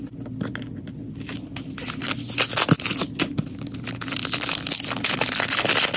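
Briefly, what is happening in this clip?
A foil trading-card booster pack wrapper being torn open and crinkled by hand.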